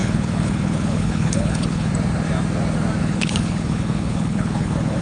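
A steady low engine hum, a motor running at idle, with faint voices in the background.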